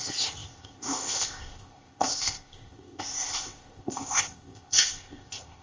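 A spoon scraping grated cauliflower off a paper plate into a glass bowl: a run of short scraping strokes, about one a second, with a few light clicks.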